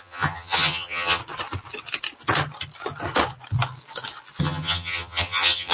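Clear plastic action-figure packaging crinkling and rustling as it is handled and opened, in irregular crackles with a few soft knocks.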